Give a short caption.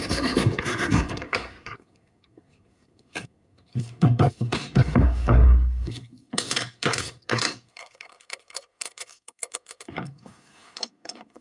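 A hand rubbing briskly back and forth over a wooden board in quick strokes.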